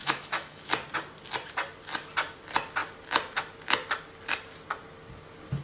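Small kitchen knife chopping spring onions on a plastic cutting board: quick, even knocks, about three a second, that stop a little after four and a half seconds in.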